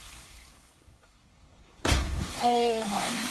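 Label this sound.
water splash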